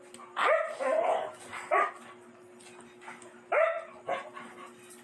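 A dog barking: three sharp, loud barks within about three seconds, each with a quick upward yelp in pitch.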